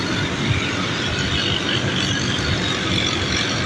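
Steady hum of city traffic, with no separate events standing out.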